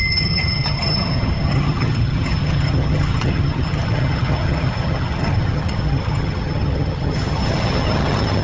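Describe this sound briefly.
Wind buffeting the microphone while cycling, over a steady wash of surf.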